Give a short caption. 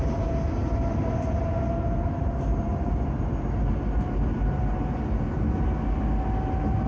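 Tokyo Metro 7000-series subway train running, heard from inside the car.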